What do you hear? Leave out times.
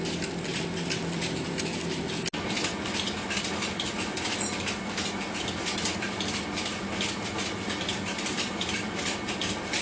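Small belt-driven rice hulling machine running steadily: a constant low hum with a dense, fast rattle as the grain passes through the mill.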